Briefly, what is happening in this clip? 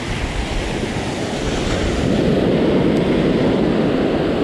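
Ocean surf breaking and washing up a sandy beach.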